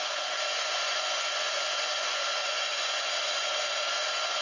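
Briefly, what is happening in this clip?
Glass bead blasting cabinet: the compressed-air nozzle blasting glass bead media onto pistol parts, a steady hiss.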